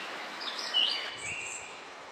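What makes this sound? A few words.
bird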